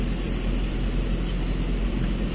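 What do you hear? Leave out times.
Steady running noise of a vehicle travelling slowly: a low, even engine hum with road and wind noise, unbroken throughout.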